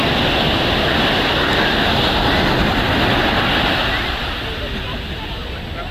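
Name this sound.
ocean waves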